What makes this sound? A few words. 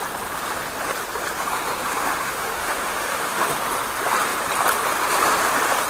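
waves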